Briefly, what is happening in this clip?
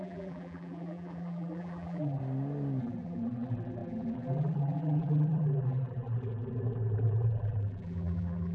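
Off-road 4x4's engine held at high revs under load.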